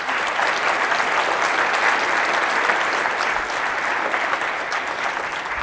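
Conference audience applauding steadily at the end of a talk, a dense even clapping that starts at once and tapers slightly near the end.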